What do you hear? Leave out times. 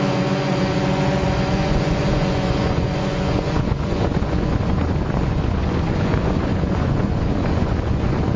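DJI Phantom 1 quadcopter's motors and propellers humming steadily in flight, picked up by the camera it carries, with wind buffeting the microphone. The hum's pitch holds steady.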